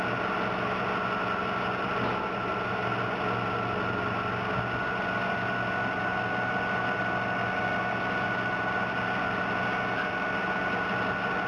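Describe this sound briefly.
Heavy diesel engine idling steadily, with a constant high whine over the low hum.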